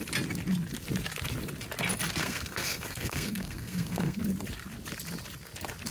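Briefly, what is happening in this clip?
Donkeys walking a gravel road in harness: irregular crunching hoof steps with scattered sharp clicks and low muffled thumps.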